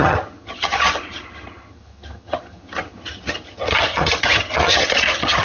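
Handling of 3D-printed plastic wing parts on a workbench: a sharp knock right at the start, a few scattered taps, then from about four seconds a busy run of clicks and rubbing as the glued wing sections are fitted and pressed together.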